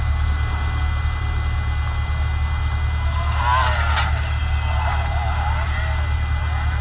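Steady low electrical hum from a heated LCD separator machine, with a brief scratchy rustle and a sharp click about three and a half seconds in and lighter scratching a second or two later as the cutting wire is handled.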